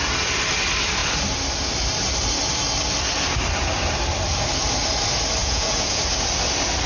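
SNCF 241 P steam locomotive letting off steam: a steady hiss that starts suddenly just after the beginning and gets sharper about halfway through.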